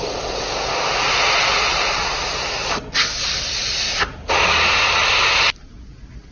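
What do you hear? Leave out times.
Airbrush spraying silver paint for the scales on a wooden lure.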